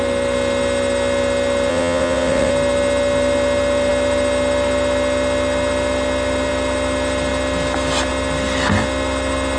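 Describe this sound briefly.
Steady electrical hum whose main tones drift slowly upward in pitch.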